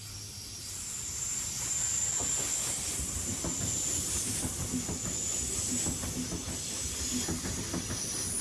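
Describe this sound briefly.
Sydney Trains Tangara electric train running past close along the platform: wheels clicking over the rail joints under a high-pitched whine and hiss.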